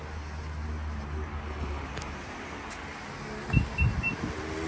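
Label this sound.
car tailgate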